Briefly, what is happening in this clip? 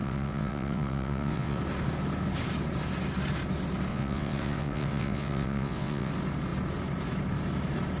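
An airbrush hissing on and off over a steady low motor drone.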